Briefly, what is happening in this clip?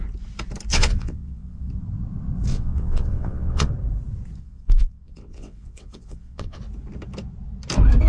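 A run of clicks and knocks inside the car.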